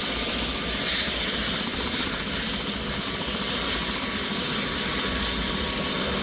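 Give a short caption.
Single-engine turbine helicopter running on the ground with its main rotor turning: a steady turbine whine over the rotor's wash.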